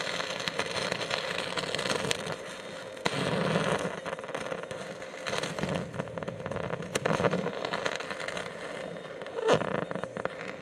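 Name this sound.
carbon arc torch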